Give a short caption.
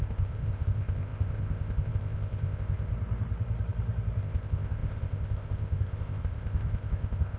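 John Deere tractor engine running steadily at a low, even speed, with a fast regular chug.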